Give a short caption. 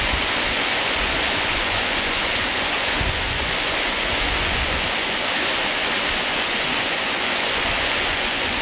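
Jōsei Falls, a waterfall with a 126 m drop, pouring over rock: a loud, steady rushing hiss of falling water.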